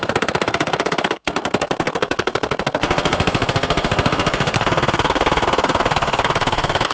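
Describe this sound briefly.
Guns firing in long strings of very rapid shots at an automatic rate, from handguns and an AR-style rifle.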